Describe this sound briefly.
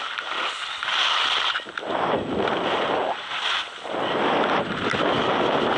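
Skis scraping and carving on packed snow through a run of turns.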